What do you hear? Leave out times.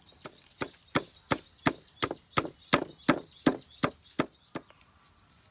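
Wooden pestle pounding in a wooden mortar, crushing red chilies with sugar.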